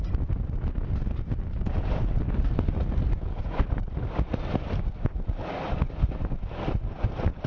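British Rail Class 37 diesel locomotive hauling a passenger train, its English Electric V12 engine running under load, with wind buffeting the microphone.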